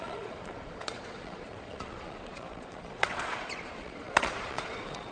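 Badminton rackets striking a shuttlecock in a rally: sharp cracks roughly a second apart, one faint early, then three louder ones from a little past halfway, the loudest near the middle.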